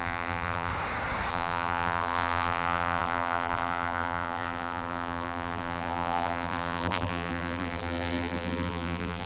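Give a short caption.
Highway traffic heard from above: cars pass one after another, each swelling and fading as it goes by, over a steady low rumble.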